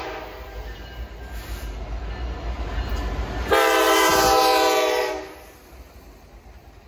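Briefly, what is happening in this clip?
Loud Nathan K5LA five-chime air horn on a CN SD70M-2 locomotive sounding three blasts.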